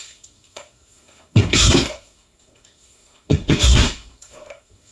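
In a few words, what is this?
screw gun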